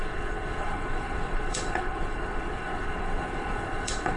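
Buttons on a Brinsea Maxi II Advance incubator's control panel pressed twice, each press a short double click, about two seconds in and again near the end, over a steady hum.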